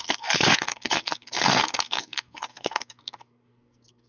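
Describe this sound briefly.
Soft clicks of trading cards being flicked through by hand.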